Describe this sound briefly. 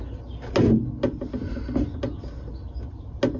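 Several knocks and clunks as Ikea Skorva steel mid beams and their brackets are handled and set in place.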